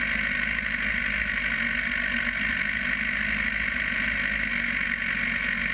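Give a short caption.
Sport motorcycle engine idling steadily with no revving, heard from a camera mounted on the bike's fairing.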